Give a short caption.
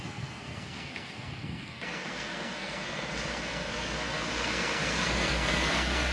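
Heavy trucks loaded with sugarcane driving past with engines running.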